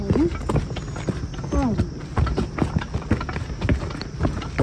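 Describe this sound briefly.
Footsteps clicking and scuffing on a stony dirt trail as several people walk in single file.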